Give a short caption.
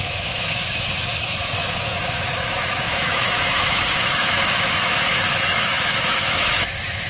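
Diesel engines of heavy site machinery running steadily.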